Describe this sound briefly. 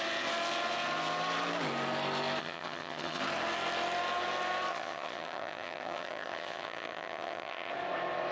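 Race car engines accelerating hard past the track, several at once, each rising in pitch and dropping back over and over through its upshifts.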